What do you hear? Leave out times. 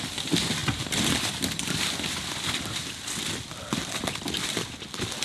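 Footsteps of two people crunching and crackling through dry leaves and twigs on the forest floor as they walk, carrying a deer slung from a pole between them.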